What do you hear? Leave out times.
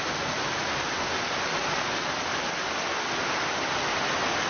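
Heavy rain pouring steadily.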